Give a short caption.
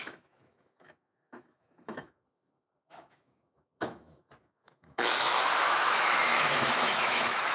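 Angle grinder grinding a repaired bus door hinge clamped in a vise to smooth it for a cleaner finish.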